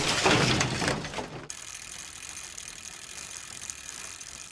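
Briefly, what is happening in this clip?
Rapid ratcheting clicks of a bicycle freehub as a rear wheel spins and coasts.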